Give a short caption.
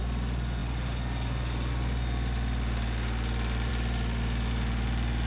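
Kioti CK3510 compact tractor's diesel engine running steadily during loader work.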